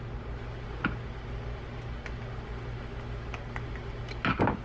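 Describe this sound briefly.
Scattered light clicks and taps of a screwdriver and small parts against a Shimano AX2000 spinning reel on a wooden workbench as the screw holding the rotor cap is fitted.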